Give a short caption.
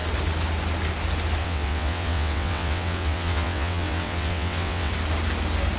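Steady, even rain-like hiss with a low hum underneath, unchanging throughout, with no distinct knocks or other events.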